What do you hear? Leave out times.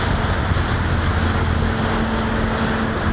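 Onboard sound of a Parkzone Sport Cub RC airplane in flight: its electric motor and propeller run with a steady thin whine under heavy wind rush.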